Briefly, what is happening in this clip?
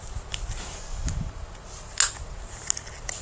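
Handling noises and small sharp clicks as a small cosmetic container's lid is closed.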